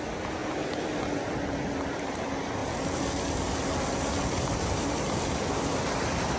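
Wind noise on the microphone of a fat-tire electric bike being ridden at speed, with a faint steady hum running through it. The noise grows gradually louder.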